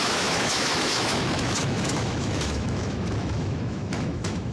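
The shockwave of the Beirut port explosion, the detonation of a stockpile of ammonium nitrate, striking a phone's microphone: a deafening, continuous rush of noise over a deep rumble that overloads the microphone. Sharp cracks break in from about four seconds in.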